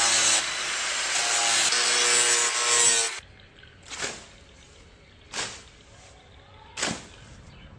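Red-hot forged steel knife blade quenched in a water trough, a loud sizzling hiss of steam for about three and a half seconds. Then three quick swishes as the blade slices through grass and weeds.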